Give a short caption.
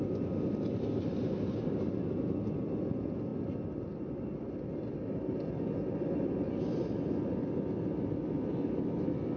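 Jet airliner's engines at takeoff power, with the runway rumble, heard from inside the cabin during the takeoff roll: a loud, steady, deep rumble.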